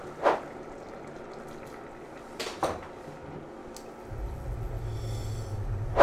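Vegetable stew in coconut milk simmering in a stainless steel pot, with a few short swishes and pot clatter as peas and then couscous are tipped in, the last near the end the loudest.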